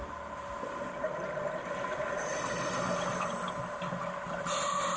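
Underwater ambience from a scuba dive, with a steady hum and faint hiss; about four and a half seconds in, a loud rush of about a second, like a diver's exhaled bubbles from a scuba regulator.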